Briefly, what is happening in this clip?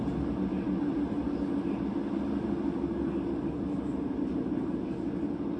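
Great Western Railway Class 158 diesel multiple unit running, heard from inside the carriage: a steady engine drone over rumbling wheel and rail noise.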